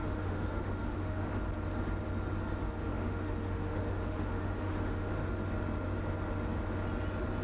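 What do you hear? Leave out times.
New Holland C185 compact track loader's diesel engine running steadily under load while driving a converted three-point snowblower through its hydraulics, heard from inside the cab.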